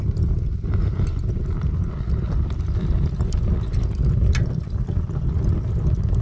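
Charcoal barbecue being lit with fire lighters, flames burning close by: a low fluttering rumble with scattered faint crackles.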